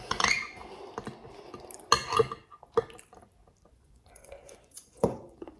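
Someone eating with a metal fork from a glass dish: a few short clinks and scrapes of the fork on the glass, with wet chewing and mouth sounds between them.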